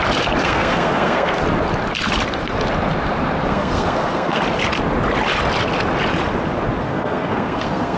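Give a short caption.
Steady wind and surf noise at a seaweed-covered shoreline, with wind buffeting the microphone.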